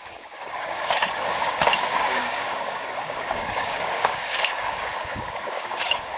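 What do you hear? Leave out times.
Rushing river water, a steady hiss, with a few short sharp splashes.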